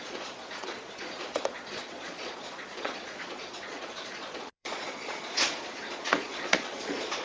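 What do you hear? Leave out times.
Small, faint metal ticks and clicks as a watchmaker's screwdriver works on a Poljot Signal alarm watch movement.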